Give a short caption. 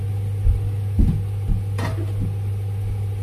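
A covered pan of clams cooking: a steady low hum with scattered faint ticks and small knocks from under the domed stainless-steel lid.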